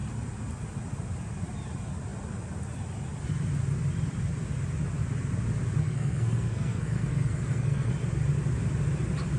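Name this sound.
engine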